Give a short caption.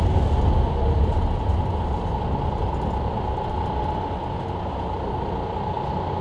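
Mercedes-Benz Citaro C2 LE bus with ZF EcoLife automatic gearbox driving, heard from the rear seats near the engine: a steady engine and drive rumble.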